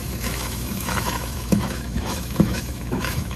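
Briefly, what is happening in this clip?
Wooden spoon stirring a thick, simmering berbere-and-onion sauce in an enamelled cast-iron pot: soft, irregular scrapes and clicks against the pot. The sauce is stirred to keep it from sticking and burning on the bottom.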